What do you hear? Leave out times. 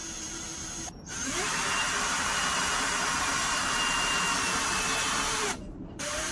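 Cordless drill running in three bursts into the cabin bulkhead.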